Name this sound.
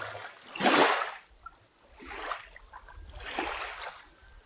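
lake waves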